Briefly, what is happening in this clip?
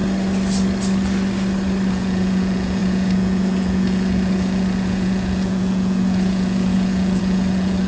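Steady low mechanical hum that does not change.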